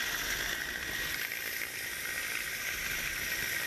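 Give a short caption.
Helicopter turbine and rotor noise, loud and steady, mixed with wind buffeting the microphone during a winch descent below the hovering helicopter.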